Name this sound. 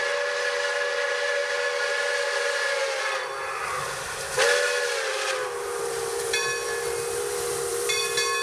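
steam whistle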